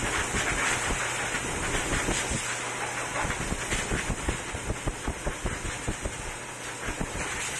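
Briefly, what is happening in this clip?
Hose-type pet grooming dryer blowing steadily while drying a wet cat's coat, the air stream gusting and buffeting irregularly as the nozzle is moved over the fur.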